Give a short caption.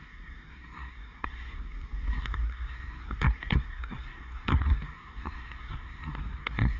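Bicycle riding on a wet road: tyre hiss on the wet tarmac and wind rumbling on the microphone.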